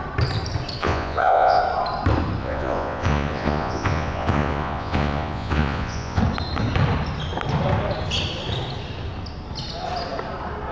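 Game sounds of an indoor basketball game in a large echoing gym: a basketball bouncing and knocking on the hardwood court, short sneaker squeaks, and players calling out, with a loud shout about one and a half seconds in.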